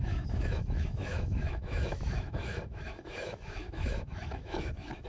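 A hand-forged draw knife pulled in repeated short strokes along a wooden stock, its blade scraping and shaving the wood.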